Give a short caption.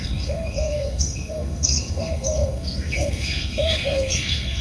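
Several small birds chirping and twittering.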